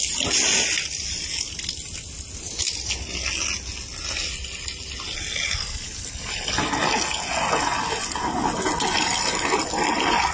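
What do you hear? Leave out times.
Water from a hose running and splashing into the tip of an elephant's trunk and onto the wet concrete floor as the elephant drinks from the stream.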